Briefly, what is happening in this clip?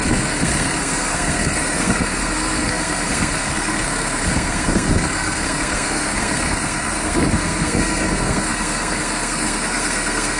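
Truck-mounted crane's truck engine running at idle, a steady low rumble with a few brief louder swells.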